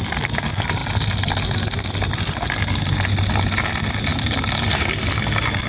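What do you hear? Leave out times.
Hot oil sizzling and bubbling as food deep-fries in a small metal pot over a camp stove, with a few sharp clinks of tongs against the pot and plate.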